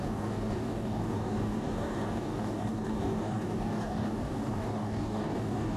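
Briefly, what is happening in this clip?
Sling light aircraft's piston engine and propeller running steadily under power, a constant drone heard from inside the cockpit.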